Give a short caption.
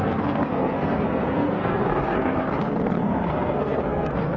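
Delta II rocket's main engine and solid rocket boosters in the ascent just after liftoff.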